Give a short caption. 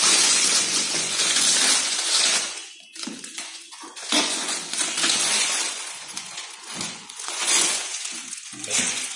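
Clear plastic bag crinkling and rustling in irregular bursts as it is pulled up and off a desktop printer.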